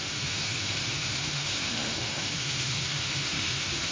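Breaded chicken pieces deep-frying in hot oil on high heat, nearly done: a steady, dense sizzle with a low steady hum underneath.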